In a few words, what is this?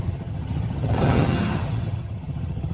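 motorcycle engine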